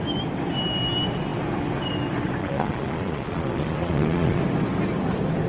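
Classic car engines running at low speed as the cars roll slowly past, a steady low rumble that swells a little from about three and a half seconds in as the next car approaches.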